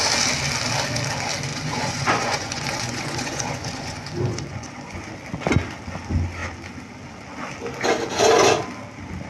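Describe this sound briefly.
Onion and egg fritters sizzling faintly in oil in a nonstick pan, while a silicone spatula scrapes and knocks against the pan as they are flipped.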